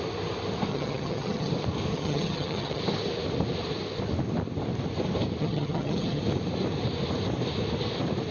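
Steady running noise of a moving passenger train heard from on board, the wheels rolling on the rails.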